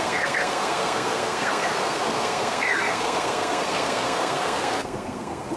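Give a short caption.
Steady outdoor background hiss with a few faint short chirps.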